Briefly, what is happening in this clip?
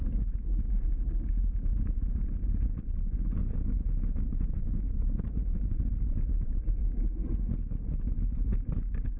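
Wind buffeting the microphone: a loud, steady low rumble and rush, with no break through the whole stretch.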